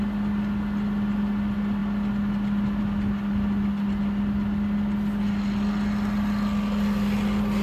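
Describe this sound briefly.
2011 Case IH Magnum 340 tractor's six-cylinder diesel engine idling, a steady hum with one strong constant pitch.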